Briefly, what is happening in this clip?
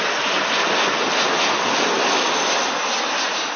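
Boeing 737 jet airliner passing low on landing approach.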